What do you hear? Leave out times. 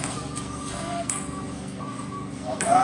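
Table tennis ball being hit back and forth in a rally, a run of sharp ticks off the paddles and the table.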